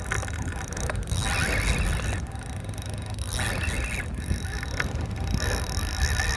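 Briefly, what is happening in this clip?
Fishing reel being cranked in several short bursts, a faint fine whirring tick, while a hooked fish is reeled in on a bent rod.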